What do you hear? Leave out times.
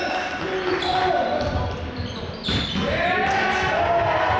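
Basketball bouncing repeatedly on a sports hall floor during play, with shouted calls from players and the bench carrying through the large hall.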